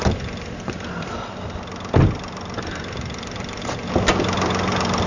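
A car door slams shut about two seconds in, and a smaller click comes near the end as the hood latch is released, over the car's engine idling steadily, louder in the last second or so. The engine is running poorly, its power cut as if in limp mode, which the video puts down to failed variable valve timing (VVT) solenoids.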